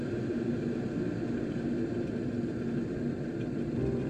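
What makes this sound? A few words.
hum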